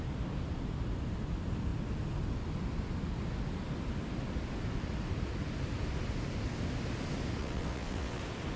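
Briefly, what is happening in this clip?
Ocean surf breaking and washing in steadily, swelling now and then as waves come in, with wind rumbling on the microphone.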